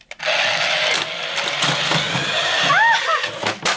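Transforming toy RC car (Odyssey Auto Moto Bugatti) whirring steadily, its small electric motors and gears running, with a couple of sharp clacks near the end.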